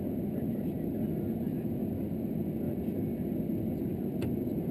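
Aircraft engine running at idle, heard inside the cockpit as a loud, steady, low noise that does not change.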